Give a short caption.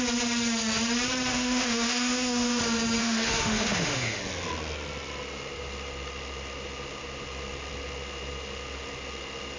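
MJX Bugs 3 quadcopter's brushless motors and propellers buzzing in flight, heard from a camera mounted on the drone; the pitch wavers up and down as the throttle changes.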